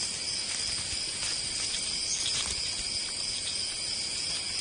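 Steady chorus of insects: an even, high-pitched hiss, with a few faint clicks.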